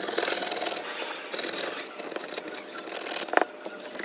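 A thin metal blade scraping along a Samsung Galaxy A8 Plus's metal mid-frame in rapid scratchy strokes, working off the tape and pad stuck to it. A sharp click comes about three and a half seconds in.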